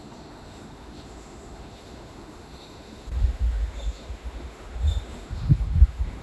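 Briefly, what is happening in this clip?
Small birds chirping in short, scattered high notes over low gusts of wind buffeting the microphone.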